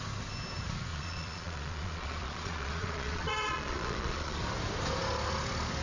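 Steady low rumble of road traffic, with a short vehicle horn toot about three and a half seconds in and a fainter, longer horn tone a little after it.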